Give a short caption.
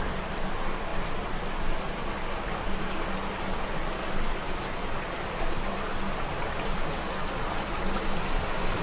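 A steady, high-pitched insect chorus whose pitch shifts abruptly a few times, over faint low street rumble.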